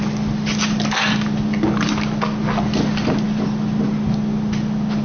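A person drinking from a plastic water bottle, with a few short, sharp sips and crackles about half a second in, then small scattered clicks from the mouth and bottle, over a steady low hum.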